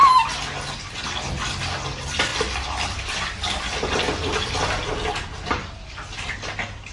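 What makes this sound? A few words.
running water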